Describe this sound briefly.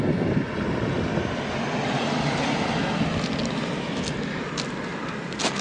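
A motor vehicle's engine passing on the mountain road, a steady hum under rumbling wind on the microphone.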